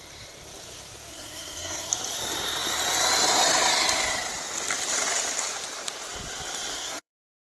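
Traxxas Slash RC short-course truck driving over gravel, its motor and tyres swelling to loudest as it passes close about three seconds in, then fading. The sound cuts off abruptly shortly before the end.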